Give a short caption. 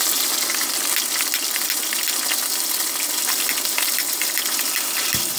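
Breaded cod fillets frying in about a quarter inch of hot olive oil in a cast iron skillet: a steady sizzle with many small crackles throughout.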